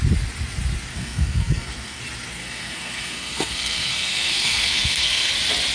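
Sliced ribeye steak sizzling on a flat-top griddle over a gas grill as it is turned with a metal spatula; the sizzle swells from about two and a half seconds in. Wind rumbles on the microphone at first, and the spatula gives a sharp clack on the griddle near the end.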